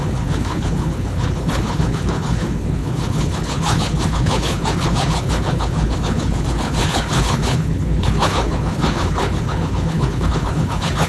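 Stiff bristle brush scraping acrylic paint onto canvas in repeated downward strokes, faint and scratchy. The brush is nearly out of paint, so it is dry brushing.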